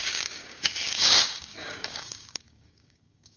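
Footsteps crunching through dry leaf litter: several rustling steps, then they stop for about a second near the end.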